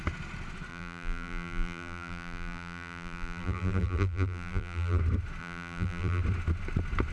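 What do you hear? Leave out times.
Go-kart engines idling in a pit-lane queue, a steady drone.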